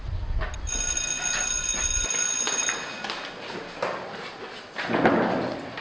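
A high-pitched electric bell rings steadily for about two seconds, starting about half a second in. After it, students bustle in a classroom, with thumps and voices growing louder near the end.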